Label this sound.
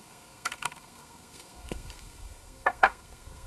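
pouring water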